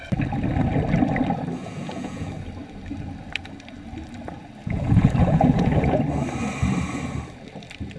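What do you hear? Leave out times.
Scuba regulator breathing heard underwater.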